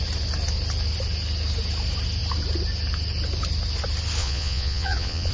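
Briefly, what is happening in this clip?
Steady outdoor background with a constant low hum and a high steady drone, and a few faint short animal calls scattered through it.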